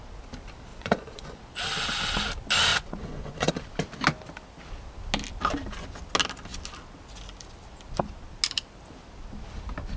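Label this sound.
power drill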